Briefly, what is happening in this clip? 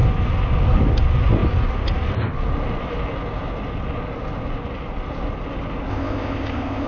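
A motor vehicle running past on the road.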